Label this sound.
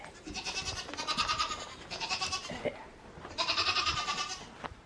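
goat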